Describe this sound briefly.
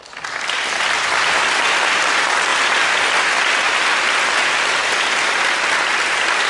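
Audience applause: after a near-silent pause with a few faint knocks.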